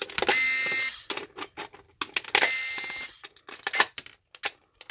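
Sumake electric torque screwdriver on its high speed setting, whirring in three short runs of under a second each as it backs screws out, one screw per run. Sharp clicks and clatter of handling and loosened screws fall between the runs.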